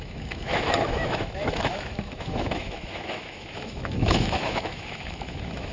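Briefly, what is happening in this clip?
Mountain bike descending a dirt trail, heard from a helmet-mounted camera: tyres and bike rattling over the ground with wind buffeting the microphone.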